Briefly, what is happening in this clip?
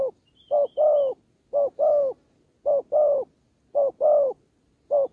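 Spotted dove cooing.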